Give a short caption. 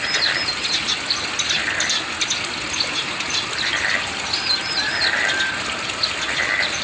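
Wild animals calling at a pond.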